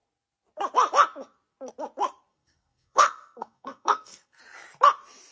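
A person laughing in short bursts, several quick laughs in three runs with pauses between.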